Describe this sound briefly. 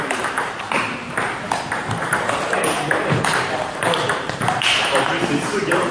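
Table tennis ball clicking against rubber paddles and the table top in an irregular run of sharp knocks as points are served and rallied.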